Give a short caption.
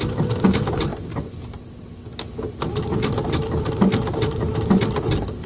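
Electric sewing machine stitching: a steady motor hum with rapid needle clicks.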